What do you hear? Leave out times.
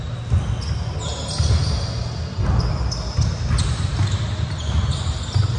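Pickup basketball on a hardwood gym floor: the ball bouncing, players' running footsteps, and many short, high sneaker squeaks.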